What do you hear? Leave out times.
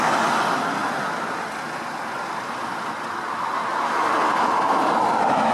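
Road traffic.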